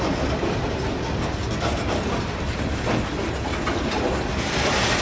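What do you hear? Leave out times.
Herzog ballast cars of a freight train rolling past close by: a steady rumble of steel wheels on rail with clickety-clack over the joints.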